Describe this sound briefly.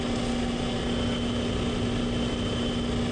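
Steady electrical hum over a constant hiss.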